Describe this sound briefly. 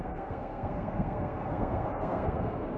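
Jet engine noise from a Delta MD-88's two rear-mounted Pratt & Whitney JT8D turbofans as the airliner moves along the runway.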